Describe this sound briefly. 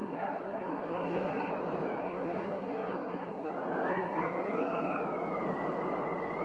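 A high whistling tone that wanders slowly up and down in pitch, over a steady rushing noise.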